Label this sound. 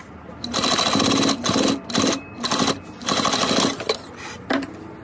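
sewing machine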